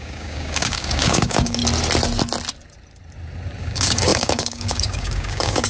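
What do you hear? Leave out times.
A run of about six short bursts of a car tyre rolling over and crushing objects: crackling, cracking and snapping over a low rumble. Each burst stops suddenly, with a brief silence before the next.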